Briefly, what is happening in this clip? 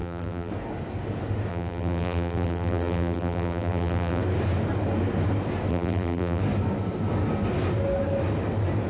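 Waterloo & City line 1992-stock (Class 482) tube train running through its tunnel, heard from inside the carriage.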